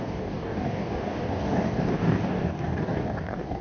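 Electric skateboard rolling at speed over a rough stamped-concrete path: a steady low rush of wheel noise mixed with wind on the microphone.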